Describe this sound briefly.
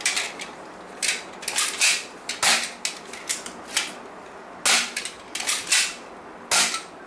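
BoomCo toy dart blaster firing again and again, its Smart Stick darts smacking onto the target: a run of sharp snaps in irregular clusters.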